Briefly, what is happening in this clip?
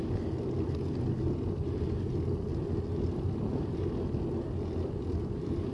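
Steady low rumble of wind on the microphone and road noise from a moving bicycle.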